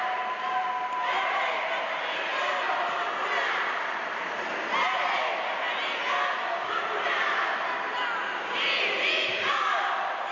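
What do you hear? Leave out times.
Cheerleading squad shouting a rhythmic cheer in unison, the words coming in short repeated blocks.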